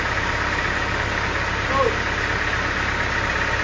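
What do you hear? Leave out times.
Band sawmill's drive running steadily without load while a heavy log is pushed into place on the carriage.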